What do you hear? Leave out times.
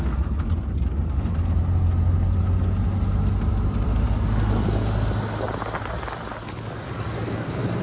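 Toyota Hilux Vigo pickup driving on a dirt track, heard from on board.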